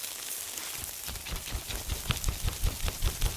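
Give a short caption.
Chicken skin sizzling on a wire grill over charcoal, with sharp crackles and pops here and there as the fat spits.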